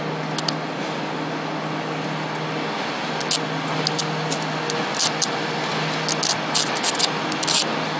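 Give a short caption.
Radio-frequency arc drawn with a screwdriver across the detuning-network terminal of a cell tower, fed by energy picked up from the neighbouring AM 1130 broadcast array.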